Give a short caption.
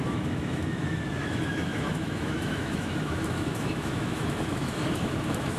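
Cabin noise of a Boeing 747-400 airliner taxiing just after landing: a steady low rumble of engines and rolling wheels, heard from inside the cabin, with faint voices over it.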